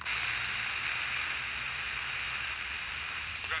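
Static hiss from the speaker of a HanRongDa HRD-737 receiver tuned to 27 MHz CB: a steady rush of radio noise between transmissions. It starts about a quarter second in after a brief quiet gap, and a voice breaks through near the end.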